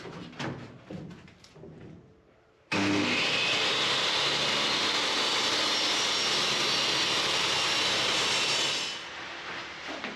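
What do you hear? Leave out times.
Benchtop table saw cutting a wooden board.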